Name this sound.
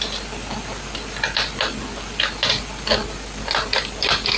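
screwdriver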